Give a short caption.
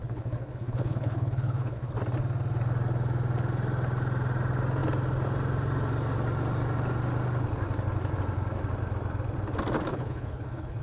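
Small motorcycle engine running steadily under way on a gravel road.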